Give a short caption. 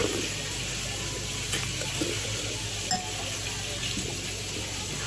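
Person eating with a metal spoon.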